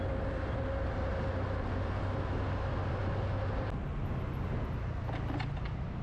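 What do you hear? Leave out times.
Container semi-trucks and road traffic passing close by: steady diesel engine rumble and tyre noise.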